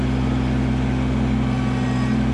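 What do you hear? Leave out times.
Kubota LX2610 compact tractor's three-cylinder diesel engine running at a steady speed as the tractor drives up with its root rake grapple lowered.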